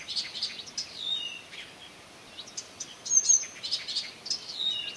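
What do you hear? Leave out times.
Songbirds singing at night.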